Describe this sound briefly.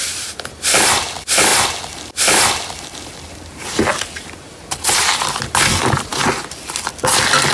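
Hands squeezing and pressing floam (foam-bead slime) and glossy slime, making crackling, crunching squishes in repeated strokes.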